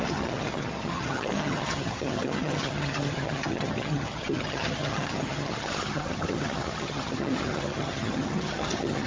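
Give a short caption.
Wind buffeting the microphone over choppy water, with small waves splashing and slapping at irregular moments throughout.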